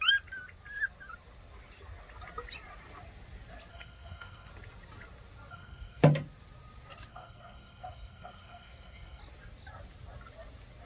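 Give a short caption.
Baekgu puppies whimpering and squeaking in short rising and falling cries.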